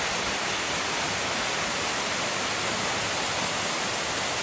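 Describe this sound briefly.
Waterfall pouring down a rock face into a pool.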